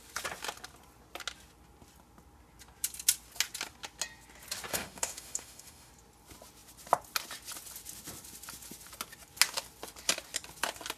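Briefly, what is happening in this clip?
Aluminium foil crinkling and a plastic tub clicking in short, irregular taps and rustles as flour-coated zucchini sticks are dredged, tapped off and laid on a foil-lined baking sheet.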